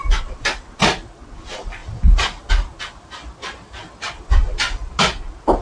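Small juggling balls slapping softly into the hands in a three-ball cascade, short catches about three or four a second, with a few dull low thumps among them.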